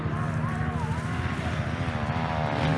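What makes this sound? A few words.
motorcycle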